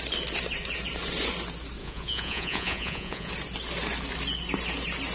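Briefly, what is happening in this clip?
Dry leaves, grass and twigs rustling as gloved hands dig termite mushrooms out of the forest floor and handle them. Under it is a steady high-pitched background drone.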